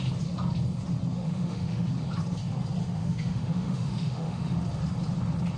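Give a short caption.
Chicken with soy sauce cooking in a frying pan on the stove, a steady hiss over a constant low hum.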